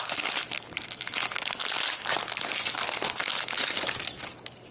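The wrapper of a 2011 Prestige football card pack being opened and crinkled by hand: a dense run of crackles that dies down about four seconds in.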